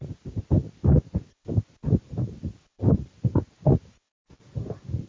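Muffled, irregular thumps and rubbing, several a second, from a phone being handled close to its microphone, heard through a video call.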